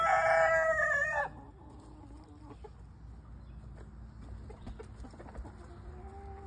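A rooster crowing once: a single long call of about two seconds with a wavering pitch.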